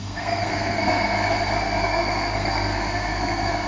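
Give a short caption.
A woman's slow, faint yoga breathing, ujjayi style.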